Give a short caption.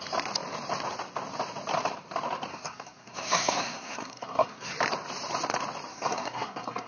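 Paper sticker album handled and its pages turned by hand: steady paper rustling with a few sharper page flips.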